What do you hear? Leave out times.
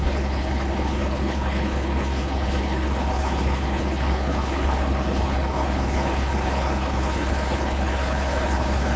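A John Deere 2025R compact tractor's three-cylinder diesel engine running steadily as the tractor drives across grass.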